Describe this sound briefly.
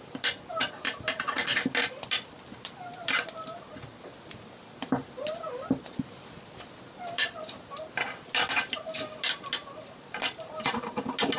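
Plastic K'NEX rods and connectors clicking and snapping together as they are fitted by hand, in faint, irregular clicks.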